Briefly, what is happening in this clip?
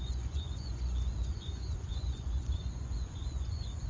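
Field insects shrilling in a steady high drone, with short high chirps repeating throughout, over a low wind rumble on the microphone.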